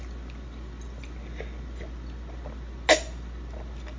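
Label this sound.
gulping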